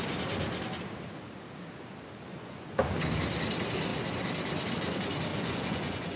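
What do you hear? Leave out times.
Felt-tip marker colouring on paper in rapid back-and-forth strokes, faint.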